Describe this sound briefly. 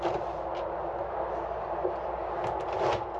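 Hard plastic parts of a boat's floor locker being handled and put back: an access plate and a plastic grid mat knocking, clicking and scraping into place.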